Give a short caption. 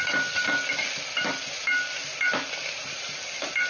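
Metal spatula stirring and scraping onions and tomatoes frying in oil and butter in a metal pressure cooker pot: irregular clinks and scrapes, each with a brief metallic ring from the pot, over a steady sizzle.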